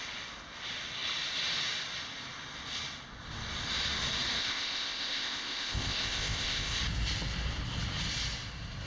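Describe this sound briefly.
Typhoon-force wind with driving rain: a loud, steady rushing roar.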